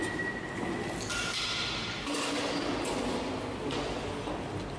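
Desks and chairs scraping and squeaking across a tiled floor as they are moved, with two held high squeals in the first two seconds and several short scrapes and knocks.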